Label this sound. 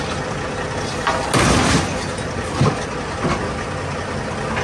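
car crushing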